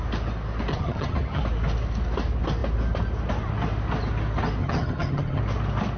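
Zoo ride train running along its track, heard from on board: a steady low rumble with irregular clacks and knocks.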